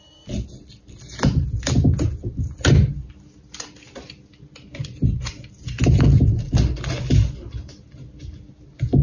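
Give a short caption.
Masking tape being cut and trimmed with a utility knife around the rim of a bench grinder's motor housing: irregular scraping, tearing and crinkling of the tape, with sharp knocks.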